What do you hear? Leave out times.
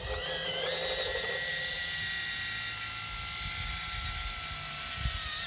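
Hydraulic RC excavator's pump motor whining steadily, its pitch dipping and gliding back up as the boom and cab slew are worked.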